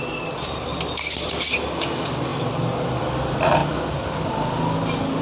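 Spring-loaded desoldering pump clicking and snapping as it is cocked and fired to suck molten solder off IC pins. There is a snap near the start, a quick run of sharp clicks around one and a half seconds in, and another click about three and a half seconds in, over a steady low hum.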